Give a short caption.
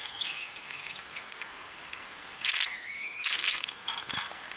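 Skis sliding over packed snow.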